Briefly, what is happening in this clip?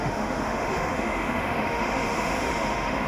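Radio-controlled model Cat hydraulic excavator running and working its boom: a steady mechanical drone, with the background noise of a busy exhibition hall.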